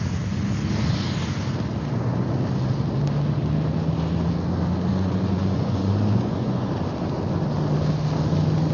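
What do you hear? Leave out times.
Black Cat 'Shut Up!' low-noise firework fountain spraying sparks with a steady hiss.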